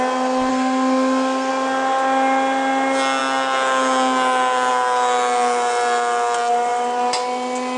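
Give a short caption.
Jointer running.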